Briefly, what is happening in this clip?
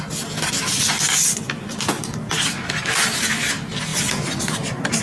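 Paper and card rustling and scraping in irregular bursts as hands shuffle and handle the bag's paper inserts and cards.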